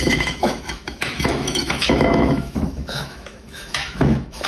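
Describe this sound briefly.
A yellow Labrador retriever's front paw knocking and scraping on a wooden tabletop, with light clinks from a plate, in a string of irregular taps.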